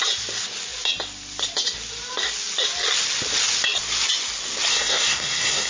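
Chopped shallots and garlic sizzling in hot oil in a wok, with a metal spatula scraping and clacking against the pan as they are stir-fried. The hiss is steady, broken by a dozen or so sharp clacks, the loudest about three and a half seconds in: aromatics being sautéed until fragrant.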